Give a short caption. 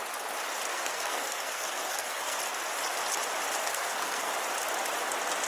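Water falling and splashing down a gorge wall into the creek: a steady, even hiss with no pauses.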